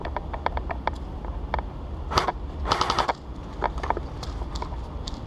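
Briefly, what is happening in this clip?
Airsoft guns firing.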